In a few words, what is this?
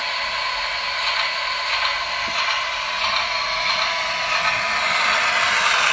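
model train sound decoder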